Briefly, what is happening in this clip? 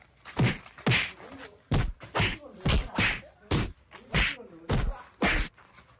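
Fistfight blows.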